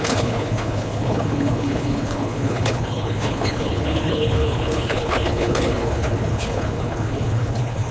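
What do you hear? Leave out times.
Toshiba e-Studio 2309A photocopier running an automatic two-sided copy job: a steady motor hum with scattered sharp clicks and brief whines as sheets are fed, turned and pushed out into the output tray.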